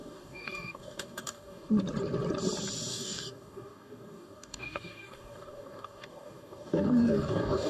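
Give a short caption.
Scuba regulator breathing heard underwater.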